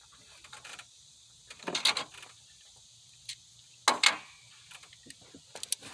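Metal hand tools and sockets clinking and clattering in short knocks, with sharp clanks about two and four seconds in (the second the loudest) and a few lighter clicks near six seconds.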